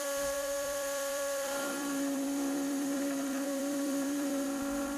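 CNC milling machine's spindle running and milling an aluminium plate: a steady whine of several tones over a hiss. A lower tone in it grows louder about two seconds in.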